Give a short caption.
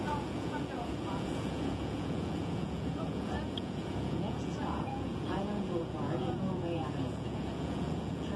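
Inside a city bus: steady engine and cabin rumble while the bus stands at a stop.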